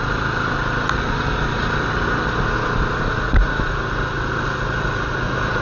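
Bajaj Dominar motorcycle's single-cylinder engine running steadily while cruising at low speed. A sharp click comes about half a second in and a short, loud thump about three seconds in. The sound changes abruptly near the end.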